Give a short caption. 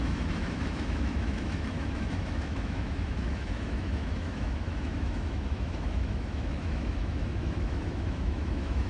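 Norfolk Southern freight train's covered hopper cars rolling past on steel wheels: a steady, unbroken rumble of wheels on the rails.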